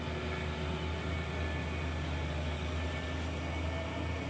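Diesel engine of a heavily loaded cargo truck pulling hard up a steep hairpin climb, a deep steady drone that does not let up.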